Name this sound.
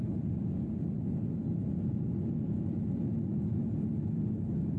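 airliner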